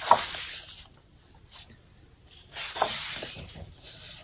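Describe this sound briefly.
Paper pages of a photobook being turned by hand.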